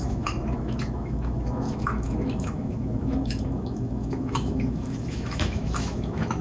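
A person chewing a mouthful of macaroni and cheese, with soft wet mouth clicks and smacks at irregular intervals.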